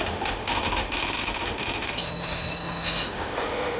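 Knife blade cutting along a raw herring's backbone on a wooden board, giving a quick run of crackling clicks that eases off about three seconds in. A high steady beep sounds for about a second midway.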